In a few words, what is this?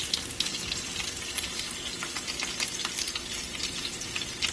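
sizzling fat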